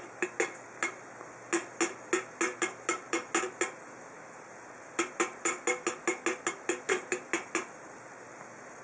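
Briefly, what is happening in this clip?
A budgerigar pecking and biting at the pull tab and rim of an aluminum soda can.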